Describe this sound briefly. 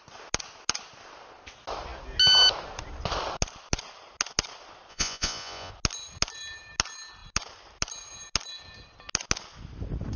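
Strings of quick single shots from an MP5 carbine, in pairs and short runs.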